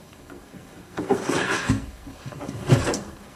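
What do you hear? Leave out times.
Upholstery twine being knotted and pulled taut over a chair seat's lashed coil springs: a few short rustling scrapes.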